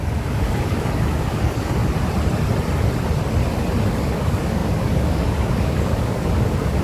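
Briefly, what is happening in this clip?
Waterfall: river water pouring steadily over rock steps, a continuous rushing noise that is heavy in the low range.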